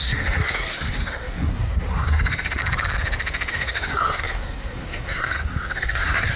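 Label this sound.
frog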